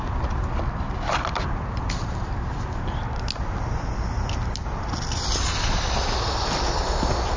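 Wind rumbling on the microphone with a few sharp clicks and knocks, the loudest about one and a half seconds in. From about five seconds in, a steady high hiss joins them: a lit firecracker fuse burning down before the blast.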